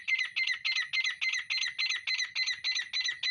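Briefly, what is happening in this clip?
Grey francolins calling.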